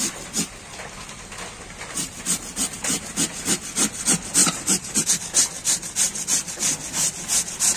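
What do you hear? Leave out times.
Raw green papaya grated on a flat handheld steel grater.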